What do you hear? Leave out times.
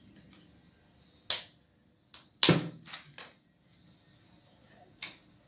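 A few sharp clicks and knocks of hard objects handled on a tabletop.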